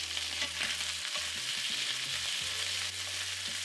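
Strips of skirt steak searing in hot vegetable oil in a nonstick frying pan, sizzling steadily.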